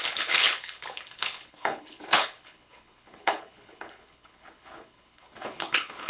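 Plastic packaging bag crinkling as a power adapter is taken out of it. Scattered clicks and knocks follow as the adapter and its cable are handled on a wooden tabletop, the sharpest about two seconds in.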